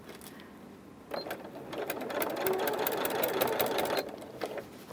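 Electric sewing machine stitching through fabric: it starts about a second in, runs with rapid, even needle strokes for about three seconds, then stops, followed by a few light clicks.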